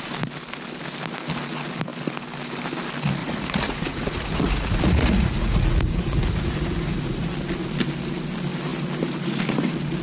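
Scattered knocks and clicks of rods, gear and a landed fish being handled in an aluminum jon boat, with a heavier thump about five seconds in.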